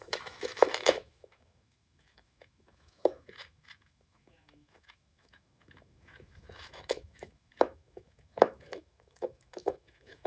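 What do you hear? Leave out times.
Corgi puppy gnawing on a hard translucent chew bone: teeth clicking and crunching on the toy in quick clusters.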